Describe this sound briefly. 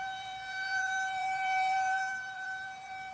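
Outdoor tornado warning siren sounding one steady, unwavering tone.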